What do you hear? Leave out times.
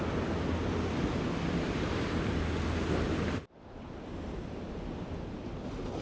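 Ocean surf breaking and washing against the boulders of a rock jetty, with wind buffeting the microphone in a steady rumbling roar.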